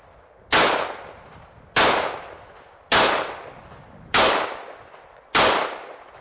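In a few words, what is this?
handgun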